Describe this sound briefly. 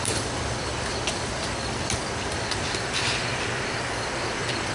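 Baseball bat swung at tossed dried soup beans, giving a handful of short, sharp clicks as beans are struck.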